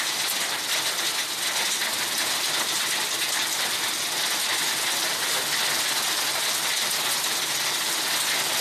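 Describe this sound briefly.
Small hailstones falling thickly onto wet concrete: a dense, steady patter of countless tiny ticks.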